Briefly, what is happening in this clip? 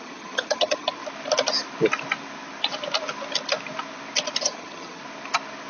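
Computer keyboard typing: irregular clusters of quick keystrokes.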